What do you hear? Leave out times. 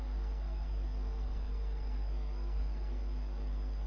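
Steady electrical mains hum picked up on the microphone line, with a faint thin high whine over it and no other sound.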